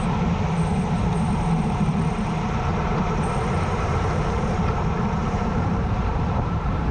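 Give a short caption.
Steady loud wind rush over the microphone of a road bike descending at speed, with tyre and road noise underneath.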